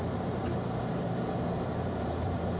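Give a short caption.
Steady electrical hum and drone inside a JR Kyushu 883 series express car standing at a station, with a constant low hum and an overtone an octave above it.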